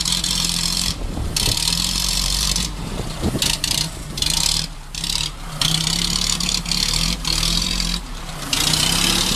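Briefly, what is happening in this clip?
1924 Bullnose Morris Cowley's four-cylinder engine running at idle, still cold from a cold start.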